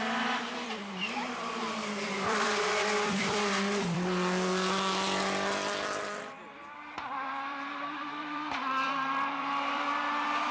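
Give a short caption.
Race car engines at hard throttle on a hill climb, the pitch rising through each gear and dropping sharply at the gear changes.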